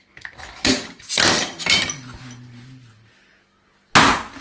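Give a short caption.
Utility knife scoring a stone-composite-core vinyl floor plank along a metal straight edge, a run of short scrapes and knocks.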